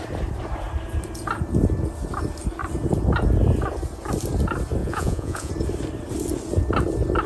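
Common ravens calling, a string of short repeated calls about every half second from about one and a half seconds in, as they mob a great horned owl. Low wind rumble on the microphone underneath.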